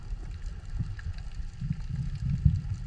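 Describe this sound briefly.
Underwater ambience picked up by a camera on a diver's speargun or mask: a low, uneven rumble of water movement with many scattered faint clicks and crackles.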